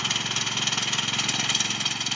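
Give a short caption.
Engine of a 5 hp Kamco KR 120 walk-behind power reaper running steadily as the reaper cuts standing paddy rice.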